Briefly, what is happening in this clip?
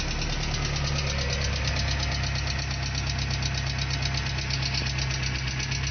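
VW AP 1.6 four-cylinder engine idling with a fast, even tapping from hydraulic lifters that have not yet filled with oil, the sign of low oil pressure.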